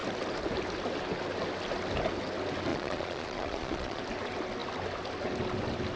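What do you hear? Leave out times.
Water rushing steadily along the hull of a fishing kayak underway, with a faint steady whine from its Torqeedo electric outboard motor.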